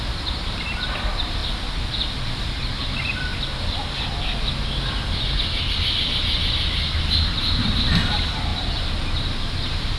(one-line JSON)
{"title": "桃源國小, Puli Township - Next to the stream", "date": "2015-04-29 08:15:00", "description": "Dogs barking, Traffic Sound, Birdsong, Next to the stream", "latitude": "23.94", "longitude": "120.93", "altitude": "474", "timezone": "Asia/Taipei"}